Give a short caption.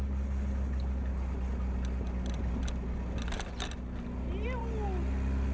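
A VW Gol's engine heard from inside the cabin while driving.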